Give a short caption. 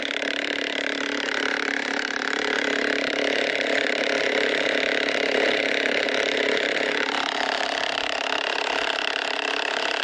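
Milwaukee cordless impact wrench hammering steadily as it drives the screw of a Forstreich TR30 mechanical felling wedge set in the back cut of a spruce.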